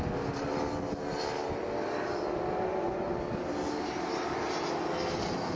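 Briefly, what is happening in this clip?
Several racing scooters' two-stroke engines revving together, their pitches rising and falling and overlapping as they accelerate and brake round the corners.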